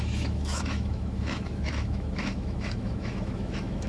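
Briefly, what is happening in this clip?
Plastic snack bag crinkling now and then as it is handled, short sharp crackles over a steady low hum in a car cabin.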